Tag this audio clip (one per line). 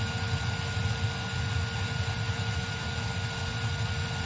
airflow
fan
field-recording
industrial
ventilation